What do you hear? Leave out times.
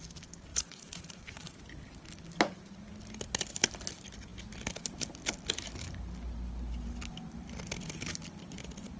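Blade shaving thin curls off a bar of dry soap: irregular crisp crackles and scrapes as each slice breaks away.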